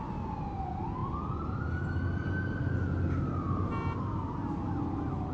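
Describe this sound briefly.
A siren wailing slowly.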